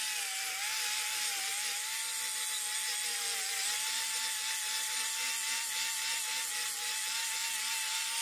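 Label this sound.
angle grinder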